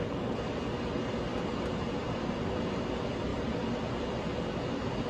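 Steady hiss of background noise with a faint high steady tone running through it and no distinct events.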